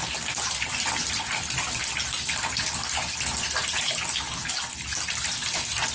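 Bath mixer tap running a thin stream of water into the bath, a steady splashing trickle. The flow is low because the loft cold-water tank feeding the tap is nearly drained.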